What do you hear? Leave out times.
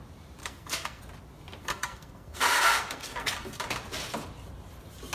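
Plastic front grille of a 2017 Dodge Journey being worked back into place by hand: repeated clicks and knocks as its tabs are pushed into their slots, with a few longer scraping bursts of plastic rubbing on plastic.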